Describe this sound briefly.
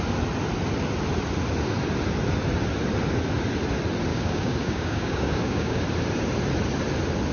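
River rapids rushing and churning through a narrow rock canyon: a steady, loud wash of whitewater noise.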